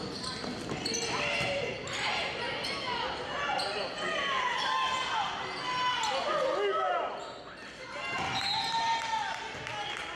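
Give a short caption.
Basketball game in a large echoing gym: a ball bouncing on the hardwood court while players and spectators call out.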